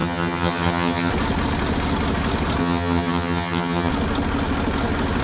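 Ural truck's diesel engine idling, heard close-up in the open engine bay. It is a steady, fast, even clatter.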